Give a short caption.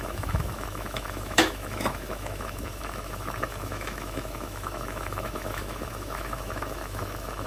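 Stew bubbling steadily in an earthenware güveç pot under a baking-paper cover, a dense fine crackle of simmering: the dish is still cooking and not yet done.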